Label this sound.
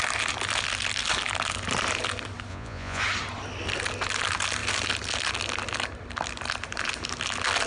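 candy wrapper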